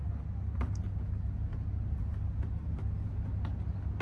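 A plastic minnow bucket and its snap-on lid clicking and knocking a few times as they are handled, over a steady low rumble of road traffic.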